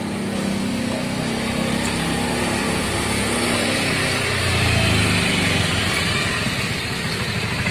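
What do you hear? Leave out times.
A motor vehicle engine running and revving in the background.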